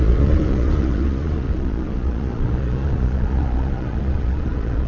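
Street traffic at a busy city intersection: car engines running and passing, a steady low rumble with faint engine hum.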